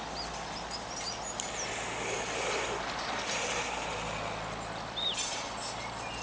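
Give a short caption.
Outdoor ambience of birds chirping over a steady low mechanical hum.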